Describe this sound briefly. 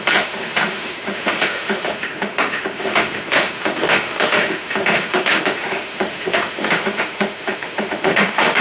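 Cloth rubbing over a stainless-steel refrigerator door in many quick wiping strokes, with a few knocks and clatter.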